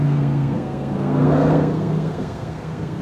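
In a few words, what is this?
car engine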